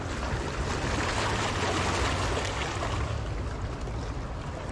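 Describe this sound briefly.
Motorboat engine running out on the river, a steady low drone.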